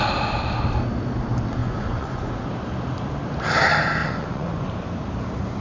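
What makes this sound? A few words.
sigh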